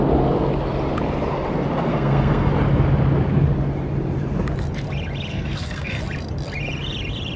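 Steady low drone of a motorboat engine over wind and water noise. From about five seconds in, birds give repeated high calls over it.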